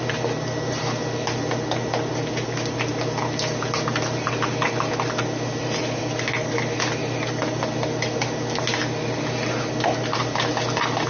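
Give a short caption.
Metal spoon stirring thick mayonnaise sauce in a small plastic cup: irregular light clicks and taps of the spoon against the cup, over a steady low hum.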